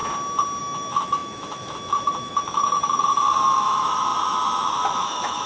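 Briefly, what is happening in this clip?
Piezo speaker buzzing, driven directly by a thermal sigma-delta accelerometer's output bitstream: a steady tone near 1 kHz with fainter higher overtones. The buzz comes from quantization noise gathered at a few frequencies because the modulator clock is too slow.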